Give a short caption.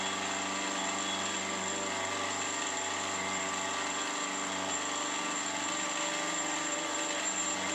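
Bench milling machine running.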